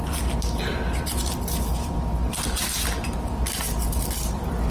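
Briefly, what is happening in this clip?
Crunchy potato chip, an original Zapp's, bitten and chewed together with a piece of pickled pig lip.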